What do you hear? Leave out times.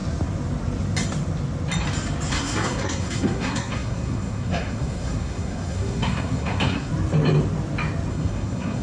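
Metal cooking utensils and dishes clinking and knocking.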